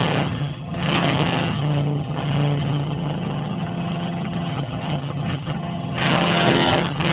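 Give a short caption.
Rock bouncer race buggy engine revving hard over and over, its pitch sweeping up and dropping back repeatedly.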